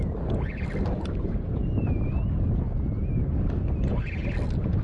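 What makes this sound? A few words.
wind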